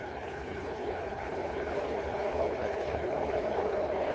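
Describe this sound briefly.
Interior noise of a BART train car in motion.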